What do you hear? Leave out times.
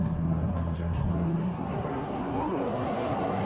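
Motor vehicle traffic.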